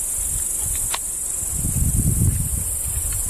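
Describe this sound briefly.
Crickets chirring in a continuous high-pitched drone.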